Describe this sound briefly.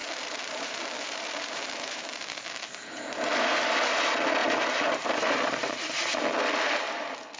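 Handheld titanium-spark firework fountain burning with a steady hissing rush of sparks.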